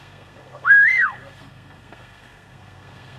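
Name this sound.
boat engine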